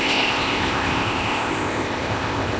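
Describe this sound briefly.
Roadside traffic noise with a tour coach passing close by.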